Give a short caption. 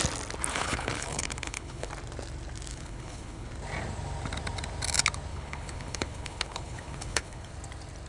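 A car tyre rolling slowly over asphalt and crushing plastic toys, with a low rumble under many sharp cracks and crackles of plastic giving way.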